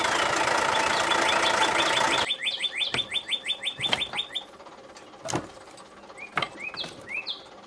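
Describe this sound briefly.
Small birds chirping in quick repeated trills.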